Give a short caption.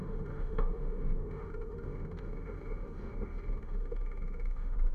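Street traffic on a busy avenue heard through a bicycle-mounted camera, under a steady low rumble of wind and riding vibration.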